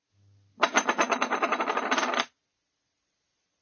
Sound effects > Other
Coin Spin Drop 01
The sound of a commemorative coin doing a slight spin and the wabbling before coming to a stop.
Coin, Fall, Metal, Spin, Wabble